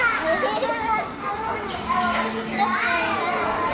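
Young children's high-pitched voices, talking and making playful vocal sounds without clear words, sometimes overlapping.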